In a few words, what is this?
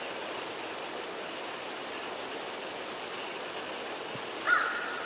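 insect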